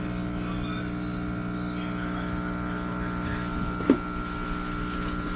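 Steady hum with water bubbling at the surface from an aquarium air stone in a goldfish tub. Two faint knocks come near the end.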